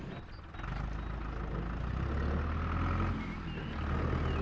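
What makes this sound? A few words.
engine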